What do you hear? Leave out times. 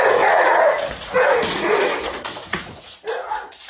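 A dog barking in a run of short calls, with some whining.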